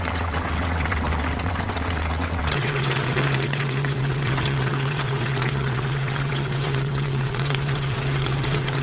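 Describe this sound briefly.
Braised chicken and ripe kimchi stew simmering in a pan, a steady bubbling and crackling.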